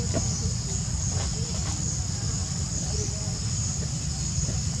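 Steady high-pitched insect chorus, a continuous shrill buzz, over a constant low rumble.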